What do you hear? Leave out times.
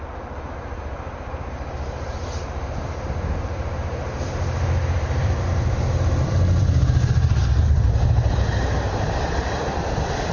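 Class 67 diesel-electric locomotive, with its EMD V12 two-stroke engine, approaching and passing at speed.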